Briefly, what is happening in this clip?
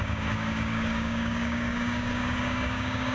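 Motorcycle riding at steady highway speed: an engine drone under heavy wind and road noise on the mounted camera.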